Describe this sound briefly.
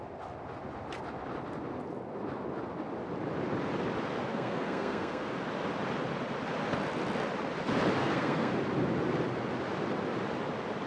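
Strong wind and wind-driven waves churning on choppy water: a steady rushing noise that swells and eases.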